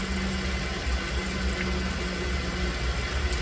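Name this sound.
grain mill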